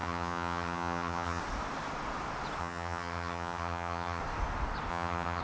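Steady road traffic noise from a busy city road, an even hiss and rumble of passing cars, with a few faint high chirps over it.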